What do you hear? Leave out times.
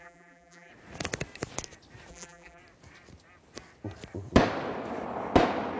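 Duck quacking in quick runs.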